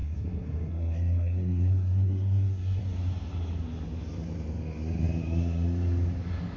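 Car engine running close by at a low, steady idle, its level swelling twice as the revs rise slightly.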